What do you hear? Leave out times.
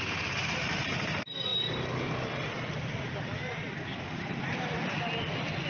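Busy street noise: motor traffic with vehicle horns honking, mixed with a crowd's indistinct voices.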